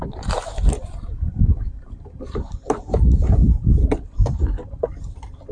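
Irregular knocks, clicks and water sloshing from handling gear and bait on a boat deck, over a heavy low rumble of wind on the microphone.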